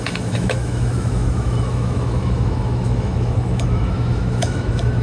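A few light clicks and taps of small parts being handled during the drill rewiring, over a steady low hum.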